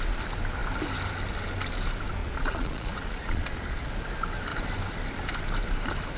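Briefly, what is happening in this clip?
Water lapping and trickling against the hull of a small wooden outrigger canoe on calm sea, with a few faint clicks.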